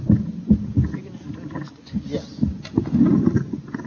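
Microphone handling noise: a few dull thumps in the first second and a half, then low rubbing and rumbling as a stage microphone is moved and adjusted on its stand during a mic change.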